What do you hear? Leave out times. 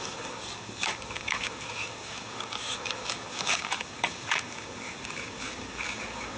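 Knife blade cutting open a clear plastic blister pack on its cardboard backing card: scattered scraping and cutting strokes with sharp clicks and plastic crackle.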